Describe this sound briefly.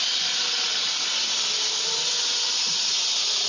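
Hydraulic diamond wall saw running, driven by its electric hydraulic power pack, cutting reinforced concrete. It makes a loud, steady hiss with a lower whine that slowly wavers up and down in pitch as the load on the blade changes.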